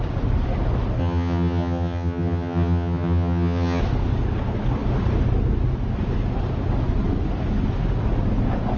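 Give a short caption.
Motorboat under way at sea: a steady engine hum under water rushing past the hull, with wind buffeting the microphone.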